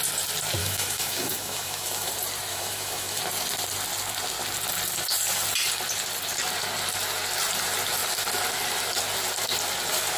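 Gram-flour bonda batter deep-frying in hot oil in an iron kadai, pinched in by hand: a steady sizzle with frequent crackles and pops, the sharpest about five and five and a half seconds in.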